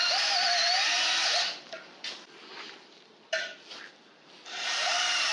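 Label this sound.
cordless drill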